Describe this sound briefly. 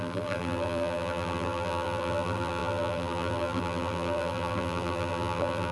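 JCB 3DX backhoe loader's diesel engine running steadily under working load while the backhoe arm digs, with a constant high tone over the engine.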